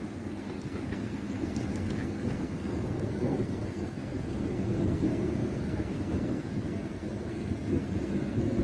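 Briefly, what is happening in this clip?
Steady rain falling on wet pavement.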